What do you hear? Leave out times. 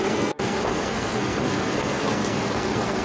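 Mustard-paste gravy boiling in a wok.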